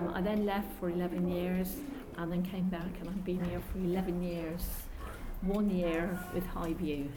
Interview with Heather, school TA
21 March 2011, 13:33